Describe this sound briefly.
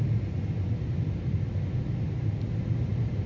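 Steady low rumble inside the passenger cabin of a Boeing 747-8 airliner descending on approach, the engines and rushing air heard from a window seat over the wing.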